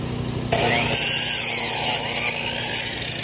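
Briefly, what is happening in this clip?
The small gasoline engine of a Timbery M100 portable bandsaw mill running steadily while the band blade cuts through a log as the mill head is pushed along its track.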